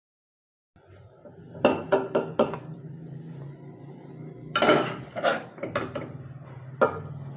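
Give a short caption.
A metal serving spoon clinking and scraping against a metal cooking pot and a serving bowl as curry is ladled out.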